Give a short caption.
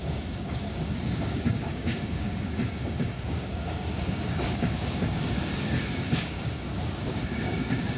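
Passenger coaches of an intercity express train rolling past close by: a steady rumble of steel wheels on the rails, with several sharp knocks as the bogies cross rail joints.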